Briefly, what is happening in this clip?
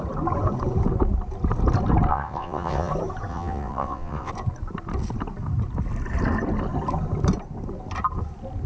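Underwater bubbling and gurgling from a diver's exhaled air, with many knocks and scrapes of diving gear against the camera housing.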